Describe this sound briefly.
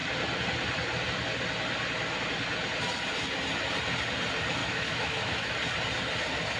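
Vertical band sawmill ripping lengthwise through a mahogany beam: the blade and machine give a steady, loud sawing noise that does not let up.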